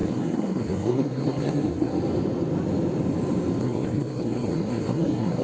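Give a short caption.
Steady cabin roar of a jet airliner in cruise, engine and airflow noise heard from inside the cabin at a window seat.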